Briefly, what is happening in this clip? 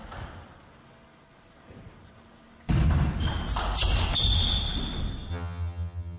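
Table tennis ball and rallying: a few separate ball bounces early on.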